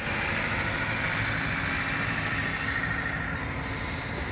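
Steady engine and road noise heard from inside a moving car's cabin, with a low rumble and a higher hiss that fades about three seconds in.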